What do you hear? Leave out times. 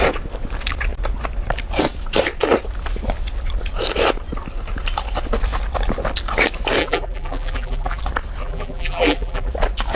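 Close-miked eating sounds of a person biting into and chewing roasted pork.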